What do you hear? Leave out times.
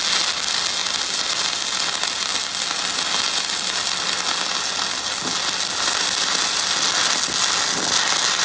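Arc welding on steel.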